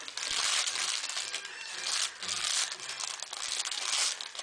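Christmas wrapping paper crinkling and tearing in irregular bursts as a small dog rips open a wrapped present, the loudest burst about half a second in.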